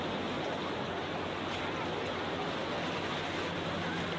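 Crowded beach ambience: sea waves washing on the shore under a steady babble of bathers' voices.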